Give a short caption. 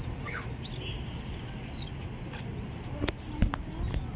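Small birds chirping, many short high calls scattered through, over a steady low rumble.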